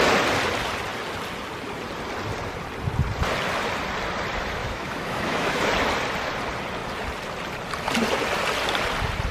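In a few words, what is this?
ocean waves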